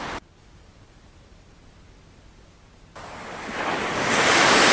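Atlantic surf breaking on rocks, an even rushing wash. It cuts out suddenly about half a second in, leaving near silence for under three seconds, then returns and swells as a wave breaks near the end.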